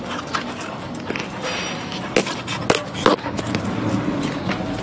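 Handling noise from a handheld camera as a dog brushes against it: three sharp knocks in quick succession, about half a second apart, over faint rustling.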